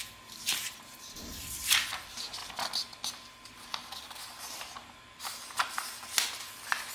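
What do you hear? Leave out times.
A sheet of A4 paper being handled and folded in half: rustling, with a dozen or so sharp crackles as the sheet is bent and creased.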